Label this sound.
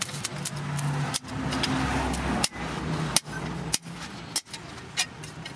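hammer and punch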